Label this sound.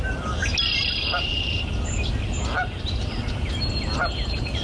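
goose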